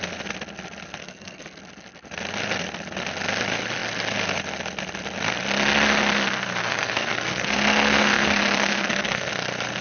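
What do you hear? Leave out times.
An engine running and revving up and down several times over a loud hiss.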